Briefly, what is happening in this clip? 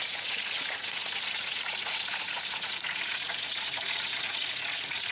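Pork meatballs deep-frying in hot oil, sizzling steadily with a dense crackle.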